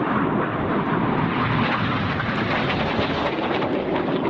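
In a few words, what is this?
jet aircraft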